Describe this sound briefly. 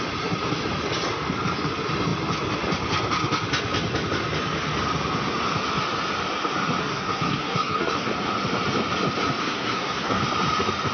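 Pakistan Railways passenger coaches rolling past close by.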